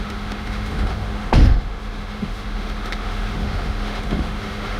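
Low, steady hum of an idling vehicle heard from inside the cab, with one heavy thump about one and a half seconds in and a few light knocks after it.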